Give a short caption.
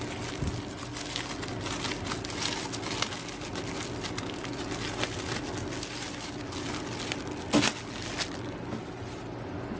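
Clear plastic bag crinkling and rustling as a tablet case is handled and pulled out of it by hand.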